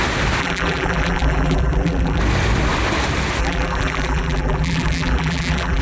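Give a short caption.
Wind rumbling on the microphone over the wash of open-sea waves, a steady noise with no distinct events.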